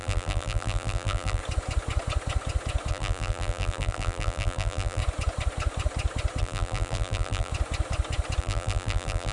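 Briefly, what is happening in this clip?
Honda GX160 single-cylinder four-stroke petrol engine running at a steady, even speed while driving an HTP sprayer pump, heard as a rapid, regular pulsing beat.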